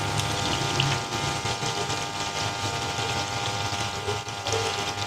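Samosas deep-frying in a kadhai of hot cooking oil: a steady sizzle with fine crackling, over a faint steady hum.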